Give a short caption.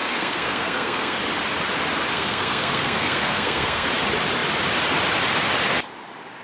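Steady rushing of a small waterfall pouring into a rock pool.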